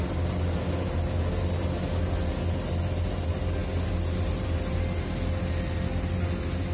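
Steady outdoor ambience: a continuous high-pitched insect drone over a low steady hum, unchanging throughout.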